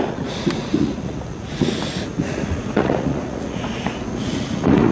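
Distant fireworks going off: several separate sharp bangs and pops, the loudest about four and a half seconds in.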